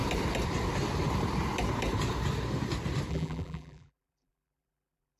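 Passenger train passing close by: a loud steady rumble with sharp clicks from the wheels on the rails, several a second. It stops abruptly about three and a half seconds in.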